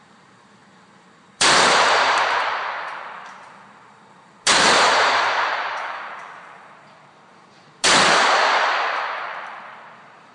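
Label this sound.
pistol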